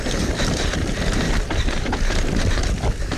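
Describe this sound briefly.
Mountain bike descending a rough, rooty downhill trail: a continuous rumble and rattle of tyres and frame on dirt, broken by frequent sharp knocks as the wheels hit roots and bumps.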